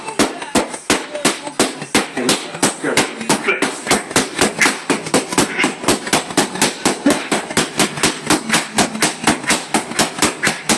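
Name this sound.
punches on mitts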